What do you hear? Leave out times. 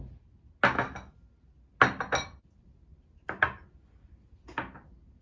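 Ceramic plates and bowls being set down on a marble tabletop.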